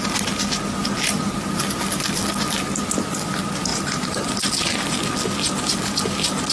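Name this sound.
hamster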